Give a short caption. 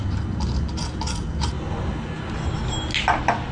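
Light metallic clicks and clinks of a bolt and hand tool on a torque converter's driver clutch as the crankshaft bolt is fitted.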